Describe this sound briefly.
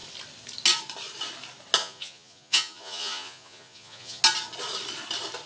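Metal spoon stirring mutton, tomatoes and yogurt in a metal pot, scraping and striking the pot's side in several sharp clinks at uneven intervals, over a light sizzle of frying. The stirring is kept up constantly so the yogurt does not curdle.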